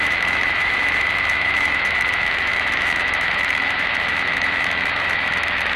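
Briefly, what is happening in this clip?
Mini RC helicopter's small electric motor and rotor running with a steady high whine.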